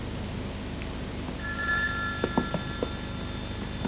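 Desk telephone ringing once, a single ring about two seconds long that starts a little past one and a half seconds in, with a few soft knocks during it.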